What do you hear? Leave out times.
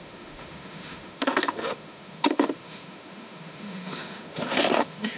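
Metal wrench clicking and clinking against the lower-unit bolts of a Yamaha outboard as they are loosened, in a few short scattered clusters.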